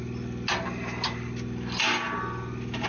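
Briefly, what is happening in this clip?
A large circular sawmill blade is handled on its bench over a steady machine hum. There are a few sharp metal knocks.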